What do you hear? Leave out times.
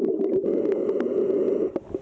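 Muffled underwater sound heard through a waterproof camera housing in a swimming pool.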